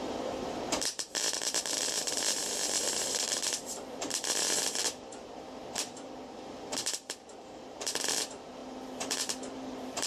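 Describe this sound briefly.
MIG welder arc crackling as thin-gauge auto body sheet steel is welded to plug a hole.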